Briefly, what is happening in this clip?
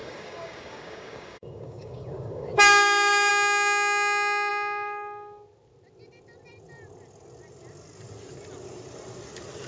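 Miniature live-steam locomotive's whistle.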